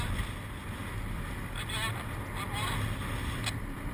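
Wind buffeting the microphone of a paraglider-mounted camera in flight, a steady low rumble, with a few short warbling sounds about two seconds in.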